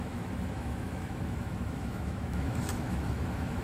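Steady low background hum, with two faint light ticks about two and a half to three seconds in as a picture book's paper page is turned.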